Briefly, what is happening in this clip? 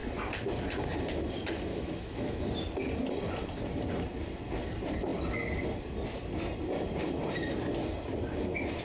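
JR 115-series (1000 subseries) electric train running through switchback points and curves, heard from inside the front car: a dense rumble and clatter of wheels on rail.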